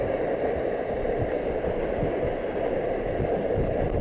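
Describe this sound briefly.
Waterfall water rushing steadily close by, with a few sharp clicks and knocks over it.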